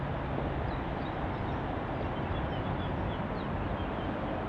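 Steady hum of motorway traffic from an overhead viaduct, with small birds chirping faintly over it in the first half.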